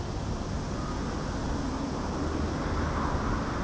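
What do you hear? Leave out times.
Road traffic: a steady rumble of car engines and tyres.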